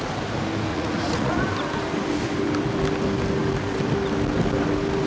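Wind rushing over the microphone of a Slingshot reverse-bungee ride capsule in motion. From about half a second in, a steady low two-note hum runs under it.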